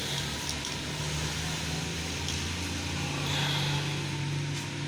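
An engine running steadily with a low hum that swells slightly about three and a half seconds in, with a few light clicks.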